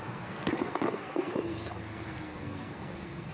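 Riding a rental electric scooter at speed: a steady rush of wind and road noise, with a cluster of sharp knocks and rattles about half a second in and a faint, slowly falling whine after them.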